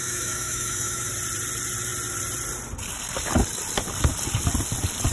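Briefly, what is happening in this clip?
Tap water running onto a stainless steel frying pan in a stainless steel sink.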